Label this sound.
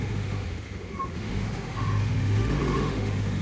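vehicle engine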